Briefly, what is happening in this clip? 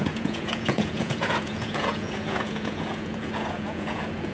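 A horse's hooves cantering on sand footing, a run of uneven thuds.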